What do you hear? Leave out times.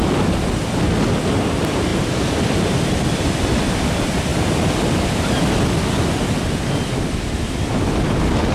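Heavy ocean surf breaking and washing up a sandy beach in a steady roar, with wind buffeting the microphone.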